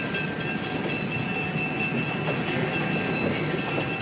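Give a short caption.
Passenger train at a station platform: wheels clattering and squealing as it runs in, with a murmur of voices.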